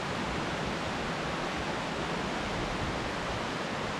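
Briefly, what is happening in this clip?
Steady rain falling, an even hiss with no break.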